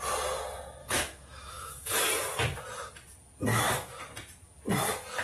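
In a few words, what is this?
breathing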